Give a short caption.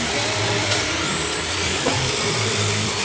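Electric Yokomo YD-2 radio-controlled drift cars running on the track, their motors giving short high whines that rise and fall as they speed up and back off.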